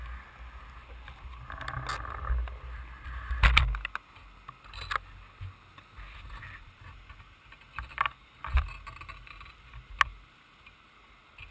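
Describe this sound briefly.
Underwater audio from a camera lowered with a fish descender rig: a low rumble of moving water with many scattered sharp clicks and knocks.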